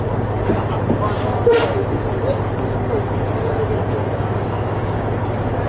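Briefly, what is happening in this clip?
Airport bus engine idling with a steady low hum while men talk and climb down from it.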